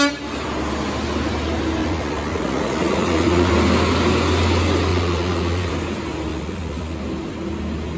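Heil Half/Pack Freedom front-loading garbage truck giving two short toots of its horn, then its engine pulling away, growing louder for a few seconds and easing off as the truck drives off.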